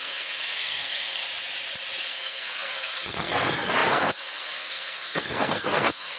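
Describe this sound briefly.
Angle grinder with a cutting disc running at speed, a steady high whine broken by about eight short, harsher bursts as the disc bites into the wooden board along a curved line.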